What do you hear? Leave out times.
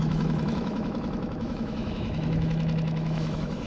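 Small outboard motor running steadily at trolling speed.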